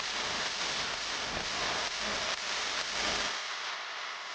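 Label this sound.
motorcycle engine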